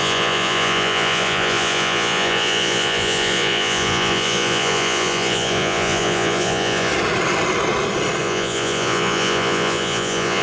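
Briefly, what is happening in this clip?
Handheld gas torch on a butane canister burning with a steady hiss as it singes a duck's carcass.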